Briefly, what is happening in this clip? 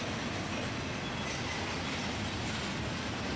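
Union Pacific double-stack freight train's well cars rolling past: a steady, loud rumble of steel wheels on rail with clickety-clack over the rail joints and occasional faint wheel squeal.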